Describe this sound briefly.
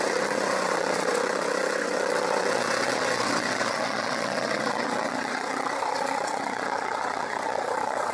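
A chaff cutter with a blower running steadily, chopping dry crop stalks into fodder and blowing the chopped material out of its chute.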